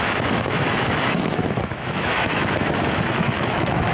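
Aerial fireworks shells bursting in a continuous barrage, many pops and bangs overlapping, with a brief lull about two seconds in.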